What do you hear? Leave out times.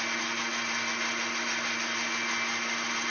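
Electric countertop blender puréeing tomatoes with water, running steadily at speed.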